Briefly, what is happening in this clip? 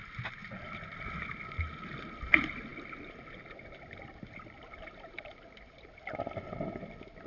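Muffled underwater sound heard from a GoPro camera submerged in shallow water: water sloshing and gurgling that swells and fades, with a few knocks.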